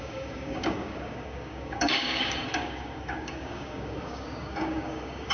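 Metal clicks and clinks of a hex key working the bearing mount on a portable line boring machine's boring bar, with one louder, ringing clank about one and a half seconds in.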